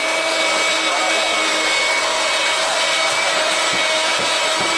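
A small motor running steadily, a constant whine over a hiss, fading in at the start. Faint voices sound behind it near the end.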